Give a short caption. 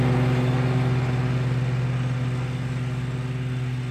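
Gravely Pro-Stance 36-inch stand-on mower running steadily while mowing grass.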